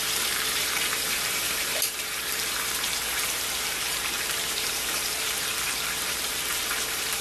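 Salmon frying in a pan of red wine and Worcestershire sauce, with a steady sizzle. There is one sharp click about one and a half seconds in.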